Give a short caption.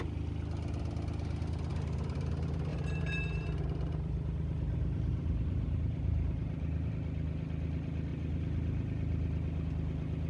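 Takeuchi TB216 mini excavator's diesel engine running steadily.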